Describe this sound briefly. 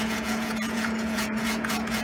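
MIG welder arc crackling on cast iron as a broken stove leg is welded, in short runs with brief pauses.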